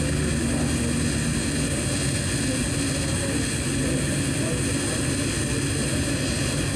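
TIG (GTAW) welding arc on stainless steel pipe, burning continuously: a steady low hum with an even hiss and no breaks.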